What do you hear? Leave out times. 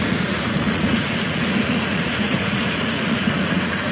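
A Ford 2000 tractor engine runs steadily, driving a New Holland 282 corn sheller through its PTO shaft as ear corn is shelled. The machinery makes a steady mechanical din, and a few scrapes of a steel shovel sound in the wagon bed.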